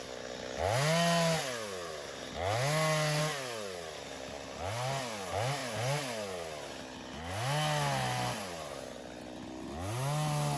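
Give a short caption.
Stihl MS250 two-stroke chainsaw bucking small cherry wood into firewood rounds.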